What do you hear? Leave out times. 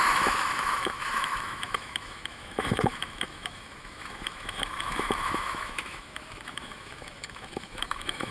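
Snowboard riding over packed snow: the board's edges scraping and hissing.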